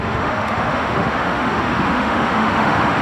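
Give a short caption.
Boeing 777-300ER's GE90 jet engines at taxi power, heard from behind the aircraft as a steady jet whoosh with no distinct pitch.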